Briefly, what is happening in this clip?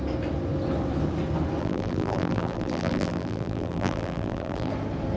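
Cargo-handling crane machinery running with a steady hum as a steel spreader frame lifts off a cargo rack, with several metal clanks and rattles.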